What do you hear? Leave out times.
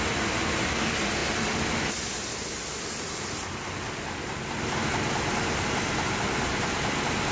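Viet wide-belt planer-sander running steadily with its conveyor feeding a live-edge wood slab through, a loud even machine noise.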